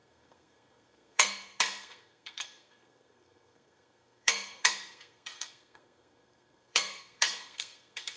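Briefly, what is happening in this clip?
Click-type torque wrench pulling up the main bearing cap bolts of a small-block Chevy 350 to 65 ft-lb.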